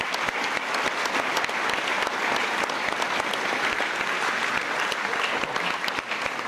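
Audience applauding: many hands clapping in a dense, steady applause.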